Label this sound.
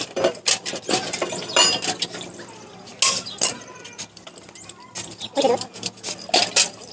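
metal tools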